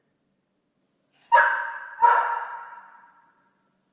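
A golden retriever barking twice, about three quarters of a second apart, each bark trailing off with an echo.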